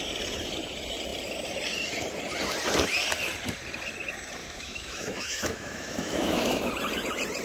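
Arrma Senton RC truck driving, its electric motor whine rising and falling, with two sharp knocks about three and five and a half seconds in.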